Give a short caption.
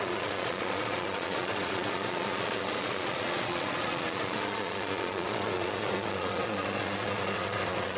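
Hydraulic band sawmill sawing through a spalted ambrosia maple log, its engine running steadily under load with the hiss of the blade in the wood.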